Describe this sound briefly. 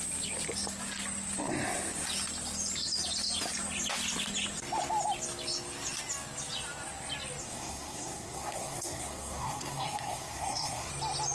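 Outdoor bird chorus.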